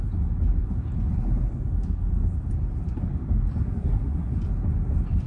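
Car driving along a road, heard from inside the cabin: a steady low rumble of tyres and engine.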